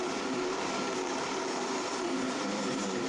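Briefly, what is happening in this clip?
Small benchtop mini lathe's motor running, with a hand rasp scraping against the spinning wooden blank; the motor's pitch wavers and dips as the rasp bites.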